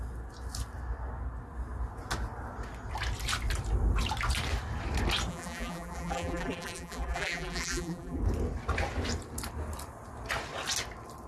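Hands squeezing and breaking up sticky wet clay in a plastic gold pan under water: soft irregular squelches with small splashes and drips, and a couple of sharper splashes.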